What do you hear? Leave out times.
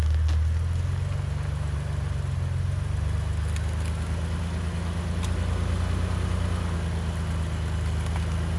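Jeep Wrangler engine running at low revs as it crawls over a log on a dirt trail.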